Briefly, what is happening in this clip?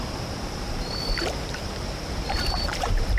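Hooked carp splashing and thrashing at the pond's surface close to the bank, with water sloshing.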